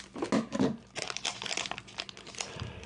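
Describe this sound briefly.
Foil Pokémon booster-pack wrapper crinkling and tearing as it is worked open, with the cards inside being handled, in a run of short irregular crackles.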